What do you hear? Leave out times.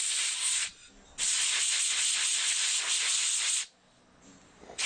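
Compressed-air blow gun hissing through a foam air filter, in four long blasts with short pauses between them.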